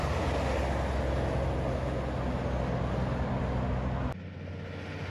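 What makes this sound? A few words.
truck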